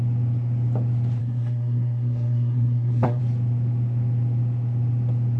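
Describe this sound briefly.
Chef's knife slicing navel oranges into wedges, striking the cutting board with a few short knocks.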